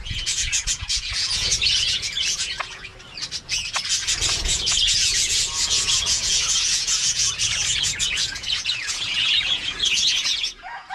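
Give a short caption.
A dense chorus of small aviary birds, parakeets, zebra finches and Java sparrows, chirping and chattering nonstop, with many short clicks.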